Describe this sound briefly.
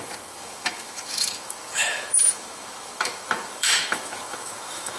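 Screwdriver working a wall switch's mounting screw: scattered small metallic clicks and scrapes.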